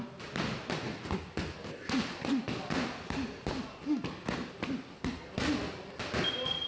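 Boxing-gloved punches smacking into focus mitts in quick, irregular succession, with more strikes on pads and heavy bags around the gym. A steady high tone comes in near the end.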